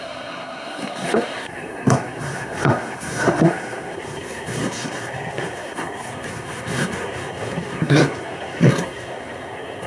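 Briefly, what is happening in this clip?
Nakiri knife blade slicing and dicing a tomato, each stroke ending in a short knock on a plastic cutting board, coming singly and irregularly.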